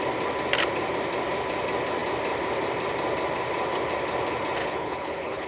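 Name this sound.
diesel locomotive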